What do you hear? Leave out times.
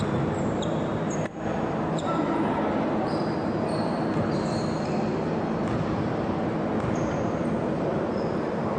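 Basketball game sounds echoing in a gym hall: short high squeaks of sneakers on the court and ball bounces over a steady din of voices.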